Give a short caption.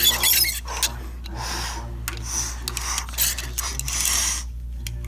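Plastic toy trucks being pushed and scraped over toy ramps and a rug in several rasping bursts.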